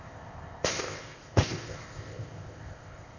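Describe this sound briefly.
Fireworks display.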